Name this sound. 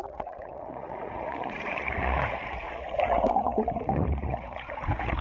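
water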